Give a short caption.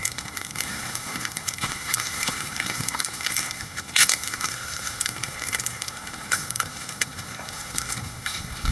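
Small wood fire catching in a Bush Buddy twig stove.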